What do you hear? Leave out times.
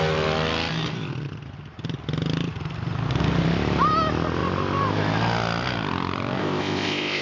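Small four-stroke pit bike engines revving hard as the bikes launch and accelerate, the pitch rising and falling with throttle and gear changes.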